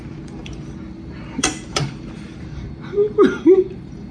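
Two sharp clicks of a fork against a plate, then a woman's short bursts of laughter near the end.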